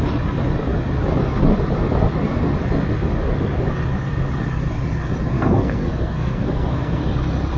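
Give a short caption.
Motorcycle being ridden: a steady engine and road noise.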